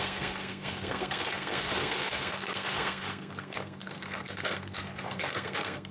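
Plastic bag of granulated sugar crinkling as it is handled and pulled open, a dense run of short crackles.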